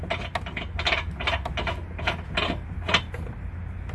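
A threaded license-plate mounting stud being screwed by hand into a threaded hole in a car's front bumper. Its threads give a run of small, irregular clicks and scrapes as it turns.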